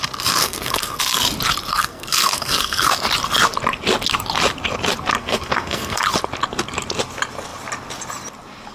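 Crunchy chewing of a bite of deep-fried meat in a beer-and-starch batter, many sharp crackling crunches that thin out and fade over the last couple of seconds. The crunch comes from the crisp fried batter crust.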